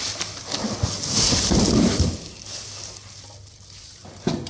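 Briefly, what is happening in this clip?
Plastic wrapping crinkling and rustling in bursts as it is pulled off a new engine in a cardboard box.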